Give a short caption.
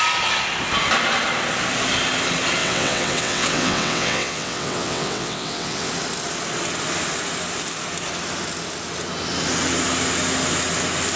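Metal grinding with a power grinder on steel.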